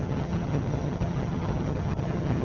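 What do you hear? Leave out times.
Steady, loud drone of a turboprop jump aircraft's engines and propellers, mixed with wind rushing past the open jump door, with a thin high whine held over it.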